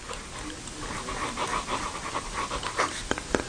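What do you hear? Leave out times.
Wing Sung 3008 fountain pen's fine nib moving across paper as a cursive word is written: a soft scratching with scattered small clicks as strokes start and stop. The nib is smooth and the ink flow excellent.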